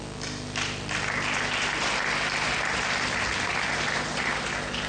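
Audience applauding, starting about half a second in, building, then fading out near the end. A steady electrical hum runs underneath.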